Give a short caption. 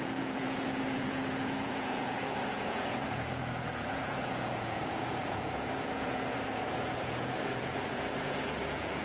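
A line of off-road vehicles drives slowly past, engines running over a steady hiss of tyres on a wet road.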